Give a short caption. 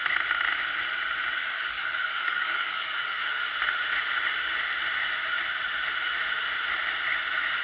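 Steady, thin rushing noise of a motorcycle riding along at road speed: wind, road and engine noise picked up by a camera mounted on the bike, with no bass and a few small ticks.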